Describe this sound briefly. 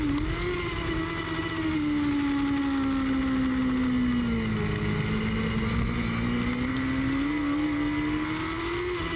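Onboard sound of a Honda CBR1000RR's inline-four engine running hard at racing speed, its pitch falling and climbing as the rider brakes and accelerates through corners.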